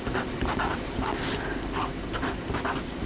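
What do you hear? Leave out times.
Fine-tip pen drawing on tractor-feed paper: a run of short, faint, irregular pen strokes as lines and diode symbols are sketched.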